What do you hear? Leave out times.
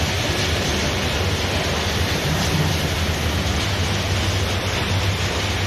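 Steady running noise of woodworking machinery: a constant low hum under a broad hiss, unchanging throughout.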